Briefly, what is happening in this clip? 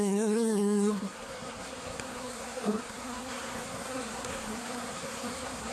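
A honeybee swarm buzzing steadily as it is disturbed from its cluster and raked into a hive box.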